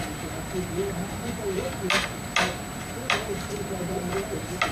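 A handful of short, sharp plastic clicks and knocks, spaced irregularly, as a pipe is handled and pushed into a drilled hole in a plastic pipe fitting.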